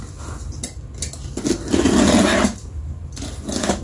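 Cardboard packaging being handled as an inner box is opened: a couple of light clicks about a second in, then a longer scraping rustle of cardboard just before the middle.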